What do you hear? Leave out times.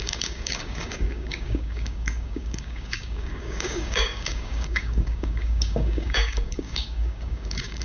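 Close-up chewing and crunching of prawns, with the shells being torn and bitten: many small, sharp, irregular crackles and clicks.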